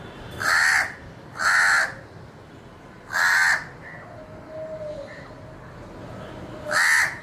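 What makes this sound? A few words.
crow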